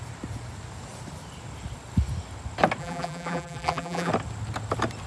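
Irregular light clicks and knocks from a strap and hook being handled against a plastic ride-on toy dump truck as it is tied down onto a trailer, over a low steady rumble.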